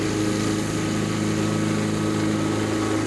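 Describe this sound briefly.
Honda HRX217 walk-behind lawn mower's single-cylinder gas engine running steadily at constant speed while mowing, a steady even hum throughout.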